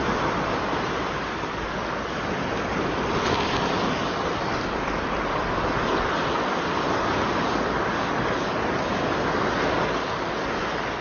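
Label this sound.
sea waves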